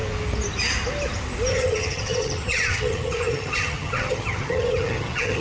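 A bird giving a steady series of short, low hoots, a little under two a second, with other small birds chirping higher up.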